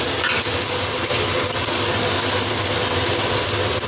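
Grated carrot and beetroot sizzling in oil in a non-stick pan as they are stirred, a steady hiss with a few light clicks.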